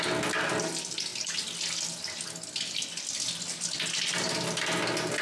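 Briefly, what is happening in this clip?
Faucet water running into a stainless-steel sink while kokanee salmon fillets are rinsed under the stream.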